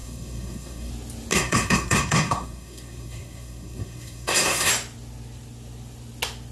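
A metal measuring spoon clinking against a stainless steel skillet: about six quick clinks in a row, about a second in, as the ground ginger is tapped off into the pan. Then a brief noise about half a second long, and a single light click near the end.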